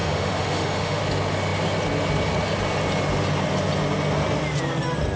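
Crawler bulldozer's diesel engine running steadily under load as the blade pushes a pile of dirt.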